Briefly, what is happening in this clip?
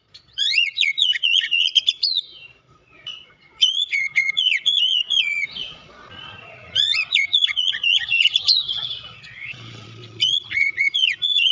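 Oriental magpie-robin singing.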